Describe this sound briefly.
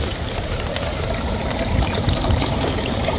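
Steady rain falling, with scattered sharper drop hits.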